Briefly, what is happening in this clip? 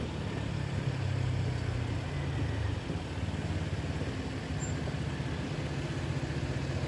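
Road vehicle engines idling at a closed level crossing.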